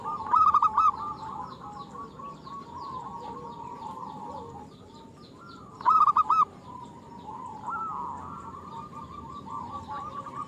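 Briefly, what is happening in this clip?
Female zebra dove (perkutut) calling.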